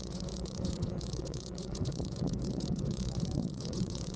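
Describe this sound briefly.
Steady low engine hum with a constant rattling hiss over it.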